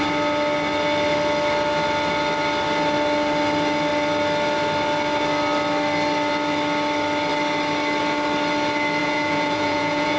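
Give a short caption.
Felder Hammer K3 sliding table saw running with a Felder dado cutter head, a steady pitched whine.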